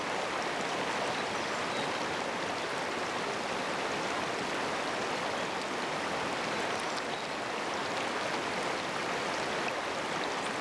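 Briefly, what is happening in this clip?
Shallow river rapids rushing and splashing over rocks right at the microphone, a steady unbroken roar of white water.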